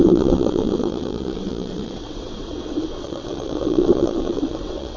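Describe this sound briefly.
Koolabung metal blade lure vibrating as it is retrieved, heard underwater: a crackly buzz that swells and fades several times, over a steady faint high hum.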